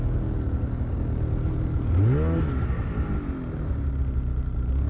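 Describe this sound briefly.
Snowmobile engine running at a steady throttle.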